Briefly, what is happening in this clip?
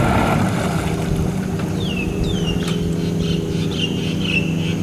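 A sailing yacht's inboard engine running at low speed while the boat manoeuvres, a steady low hum.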